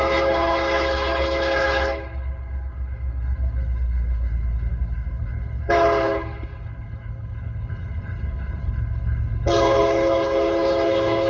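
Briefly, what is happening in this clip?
Diesel locomotive's multi-chime air horn sounding the grade-crossing signal: two long blasts, a short one and a final long one, the warning of a train approaching a road crossing. The crossing's warning bell rings steadily beneath, over a low rumble.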